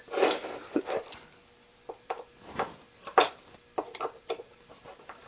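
Small screws being loosened with a hand screwdriver and picked out of a metal instrument case: scattered light clicks, clinks and short scrapes, irregularly spaced.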